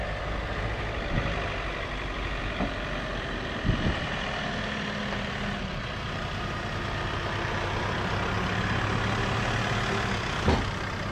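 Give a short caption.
John Deere utility tractor's diesel engine running steadily.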